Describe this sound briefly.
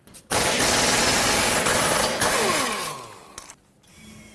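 An impact gun hammers loose the 14 mm bolts of a Toyota Corolla's rear engine mount from the subframe in four long rattling bursts. After each burst the motor's whine falls in pitch as it winds down.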